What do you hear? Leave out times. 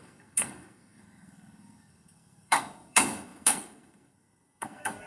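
Hand hammer striking the wooden framing, in irregular runs of two to five sharp blows with short pauses between.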